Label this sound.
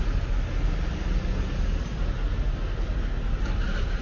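bus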